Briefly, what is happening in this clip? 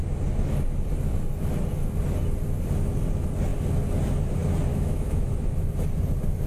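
Fully loaded Chinese-made truck driving at road speed, heard from inside the cab: a steady low engine and road drone with a faint whine.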